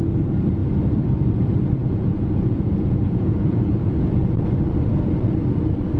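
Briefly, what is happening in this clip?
Boeing 777-300's turbofan engines at takeoff thrust, heard from inside the cabin over the wing: a loud, steady jet roar with steady fan tones through the takeoff roll and climb-out.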